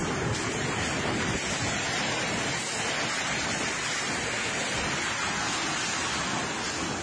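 Tornado wind and heavy rain rushing loudly and steadily, without a break.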